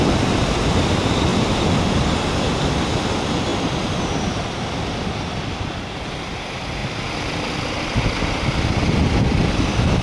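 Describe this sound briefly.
KTM 790 Duke parallel-twin motorcycle accelerating out of a left turn.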